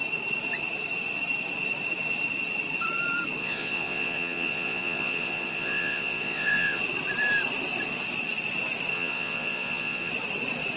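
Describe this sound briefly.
Insect chorus droning steadily in a high, even tone.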